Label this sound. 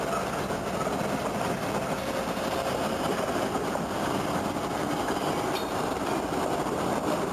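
freight train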